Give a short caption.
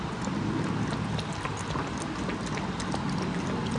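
A tabby cat lapping water from a mug: a faint, steady run of quick, soft wet ticks.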